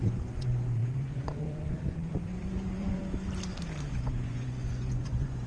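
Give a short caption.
An engine droning.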